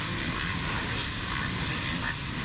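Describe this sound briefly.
A large pack of enduro motorcycle engines running together, many bikes idling with frequent short blips of the throttle, forming a dense, steady din.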